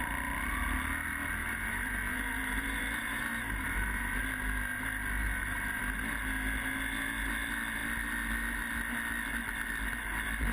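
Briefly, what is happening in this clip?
Dirt bike engine running under way.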